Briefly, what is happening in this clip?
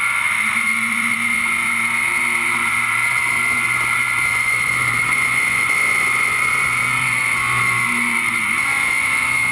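Kawasaki Z750's inline-four engine running hard at track speed, heard close to its side casing.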